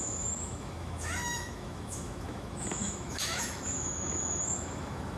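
A marmoset calling: a few thin, very high whistles, the longest a little over a second, mixed with short rising chirps.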